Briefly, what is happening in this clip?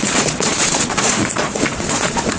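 Irregular light clicks and taps from handling an opened iPad's frame, parts and small tools on a work mat.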